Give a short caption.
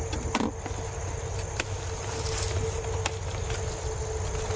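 Homemade transistor-type electrofishing rig running.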